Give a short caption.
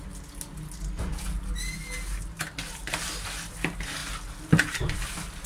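Hands squishing and slapping through wet, spice-coated chicken pieces in a plastic bowl, working the chermoula into the crushed meat: irregular wet smacks.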